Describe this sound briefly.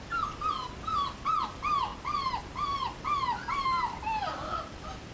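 Young puppies whimpering and squeaking: rapid runs of short, high calls that each drop in pitch, coming in bursts.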